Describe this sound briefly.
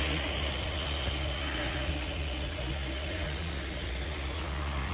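Crane truck's engine running steadily with a low hum, powering the boom's hydraulics as the boom is brought back in.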